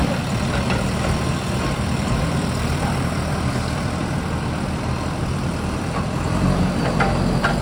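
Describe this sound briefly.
JCB backhoe loader's diesel engine running steadily.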